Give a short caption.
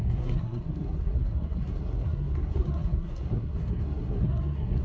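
Mitsubishi Fuso Aero Star (KL-MP35JM) city bus running on its route, heard from inside: a steady, loud diesel engine and road rumble, with a few faint rattles.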